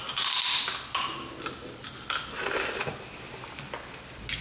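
Close-up eating sounds from a seafood boil eaten by hand: mouth smacks and sucking with crackling clicks of shells being picked apart. A louder noisy burst comes about half a second in, then scattered sharp clicks.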